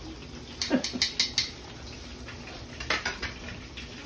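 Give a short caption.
Battered fish frying in oil in a cast-iron skillet, a steady sizzle.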